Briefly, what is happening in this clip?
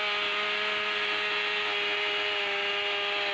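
Gas chainsaw running at high revs as it carves into a log.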